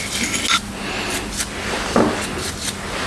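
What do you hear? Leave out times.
Small steel engine parts clink and ring against a metal cover and the bench.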